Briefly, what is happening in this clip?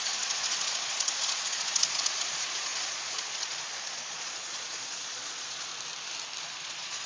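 Model freight train rolling along the layout track: a steady rattling hiss of many small wheels on the rails, with fine clicks, fading gradually as the train moves on.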